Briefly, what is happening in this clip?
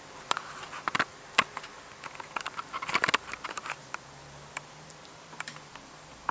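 Irregular light clicks, taps and scratches from two newborn kittens wrestling on a quilt, their claws catching and scraping the fabric.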